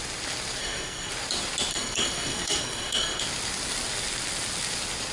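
A metal serving spoon clinking against a stainless steel pan while scooping food out: a quick, uneven run of about seven sharp clinks around the middle.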